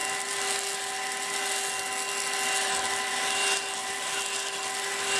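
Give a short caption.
BlitzWolf BW-AR182 cordless handheld vacuum cleaner, crevice tool fitted, running at a steady pitch: a motor whine over airflow hiss. Scattered ticks and rattles come through as loose particles are sucked up off the carpet.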